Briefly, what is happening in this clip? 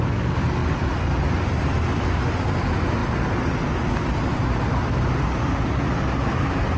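City road traffic: a steady rumble of car engines and tyres.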